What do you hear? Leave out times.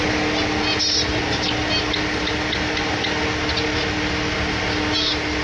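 Small aviary finches calling: short, high chirps and nasal calls scattered irregularly, with louder bursts now and then, over a steady low hum.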